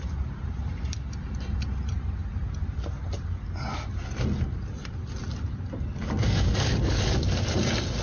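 Scattered metallic clicks and clinks of hand work on a car's underside over a steady low rumble. About six seconds in, a louder stretch of scraping and rattling follows as a part is handled or dragged.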